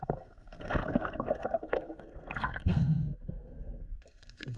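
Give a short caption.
Muffled underwater water noise picked up by a submerged camera.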